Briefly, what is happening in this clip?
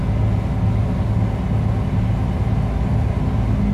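MAN NL263 Lion's City city bus's six-cylinder diesel engine and drivetrain, heard from inside the cabin at the front, running steadily as the bus drives.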